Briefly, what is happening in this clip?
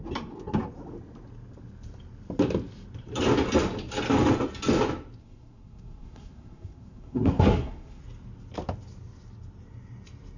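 Several short, separate bursts of rustling and clatter from objects being handled.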